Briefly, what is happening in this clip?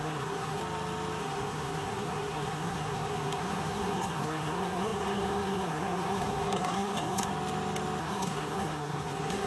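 Kubota RTV 1140 CPX utility vehicle on rubber snow tracks, its three-cylinder diesel and drivetrain running steadily under load with a prominent whine.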